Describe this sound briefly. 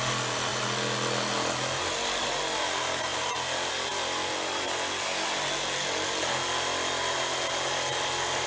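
Black+Decker BDCR18N 18 V cordless reciprocating saw running and cutting through a thick pressure-treated wooden post with a wood blade.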